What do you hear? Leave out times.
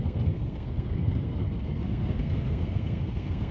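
Wind buffeting the microphone in a steady low rumble, over the wash of choppy water in the shallows.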